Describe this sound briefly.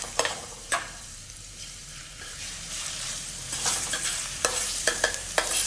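Minced garlic sizzling in hot oil in a pot while a metal spatula stirs it, scraping and tapping the pot over and over.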